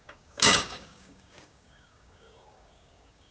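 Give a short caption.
A long steel bar driven down again and again between an old tractor tire's bead and its steel rim to knock the tire off.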